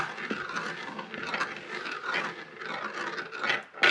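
A marble rolling round and round inside the plastic funnel bowl of a marble run toy, a steady rolling whir with small clicks. About four seconds in it drops out and clatters down the plastic track.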